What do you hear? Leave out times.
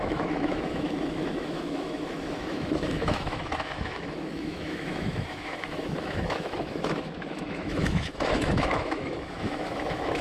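Mountain bike riding over rocky singletrack: steady tyre noise on the dirt, broken by frequent clatters and knocks as the wheels hit stones and the bike rattles.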